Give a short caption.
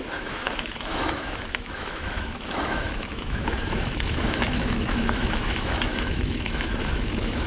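Norco Sight A2 full-suspension mountain bike riding dirt singletrack: a steady low rumble of knobby tyres rolling over the trail, with scattered clicks and knocks as the bike rattles over rocks and roots.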